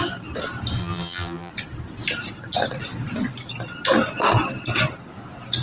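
Two people biting and chewing slices of raw apple mango close to the microphone: irregular short crunching sounds, loudest about three and a half to four and a half seconds in.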